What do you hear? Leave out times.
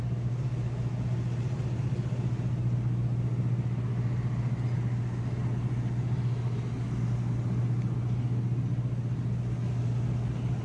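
Steady low drone of a boat's engine running, heard on board over wind and water noise.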